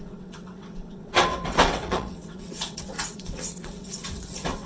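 A few light knocks and clinks of kitchenware, clustered about a second and a half to two seconds in and once more near the end, over a low steady hum.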